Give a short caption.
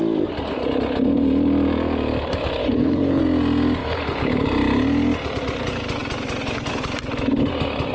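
Dirt bike engine revving in short throttle bursts, its pitch rising and falling again and again, as the bike crawls up a rocky trail.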